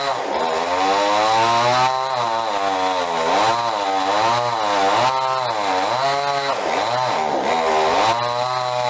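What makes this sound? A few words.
chainsaw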